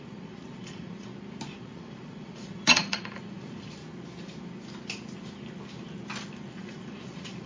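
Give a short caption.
Spatula stirring and scraping chunks of eggplant around a frying pan, with scattered light clicks and taps against the pan over a steady low hum.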